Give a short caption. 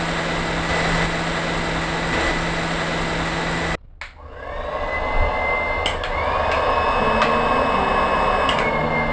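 Electric hot-air heat gun running: a steady rush of air from its fan with a thin whine.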